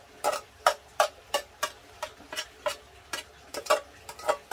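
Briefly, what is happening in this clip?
A spoon scraping and clinking against a pot as the last of a mixed rice meal is scooped up.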